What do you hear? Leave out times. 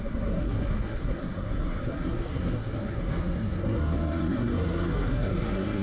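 Yamaha MT-15's 155 cc single-cylinder engine running under a riding motorcycle.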